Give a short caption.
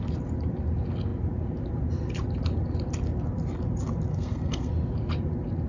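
Close-miked mouth sounds of a person biting and chewing a piece of salmon: scattered wet clicks and smacks over a steady low hum.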